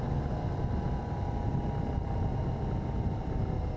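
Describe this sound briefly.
Motorcycle engine accelerating hard through the gears.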